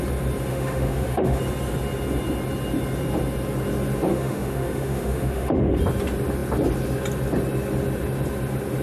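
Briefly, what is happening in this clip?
Inside a Tobu 200-series Ryōmō express car: a steady hum made of several low tones, with a few sharp knocks.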